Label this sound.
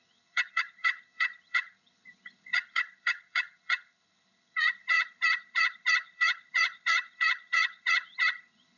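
turkey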